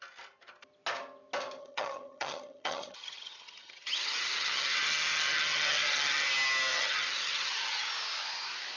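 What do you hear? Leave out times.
Sharp metallic clinks and scrapes as rusty sheet-steel grille skins are pried and pulled apart by hand.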